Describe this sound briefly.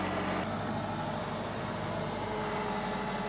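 Massey Ferguson 385 tractor's diesel engine running steadily as it pulls a heavily overloaded sugarcane trolley.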